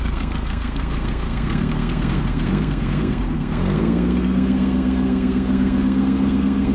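1600cc air-cooled VW flat-four engine running, now firing on all four cylinders after swapped plug wires on cylinders 1 and 2 were put right. The engine picks up around one and a half seconds in and rises again about three and a half seconds in. It holds at a higher steady speed, then drops back near the end.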